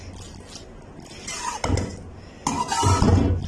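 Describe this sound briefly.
Slotted metal spatula stirring sauced macaroni in a metal pan, scraping and clinking against the pan in a few short bouts.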